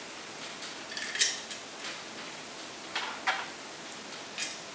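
Small metal screws ticking and clinking faintly as they are picked up and started by hand into the holes of a Demag KM motor's brake disc. There are a few light, separate clicks, the sharpest about one and a half seconds in and a quick pair a little after three seconds.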